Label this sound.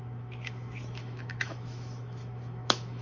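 plastic container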